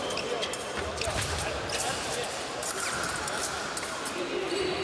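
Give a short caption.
Fencing bout: fencers' footwork thumping and stamping on a wooden sports-hall floor, with short sharp clicks of blades. Voices echo through a large hall.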